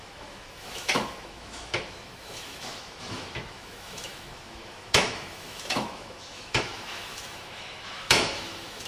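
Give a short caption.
Leg extension machine's weights clanking as one-leg reps are lowered.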